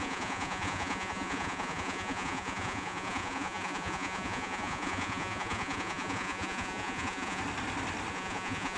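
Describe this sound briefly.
A diesel engine running steadily, driving a rice huller and polisher as they mill rice; the machine noise holds level and unchanging throughout.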